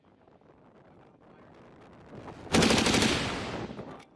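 A belt-fed machine gun firing one short burst of automatic fire about three seconds in, a rapid even run of shots that trails off in echo.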